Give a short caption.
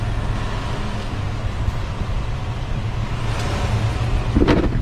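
GMC Sierra pickup's 5.3-litre V8 running steadily under way, a continuous engine drone with road noise.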